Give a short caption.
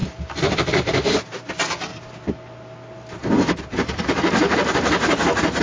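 Handsaw cutting through 3/8-inch plywood in quick back-and-forth strokes, sawing out a notch.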